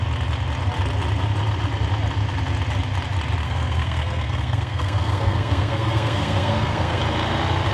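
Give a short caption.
Super Stock 4x4 pulling truck's engine.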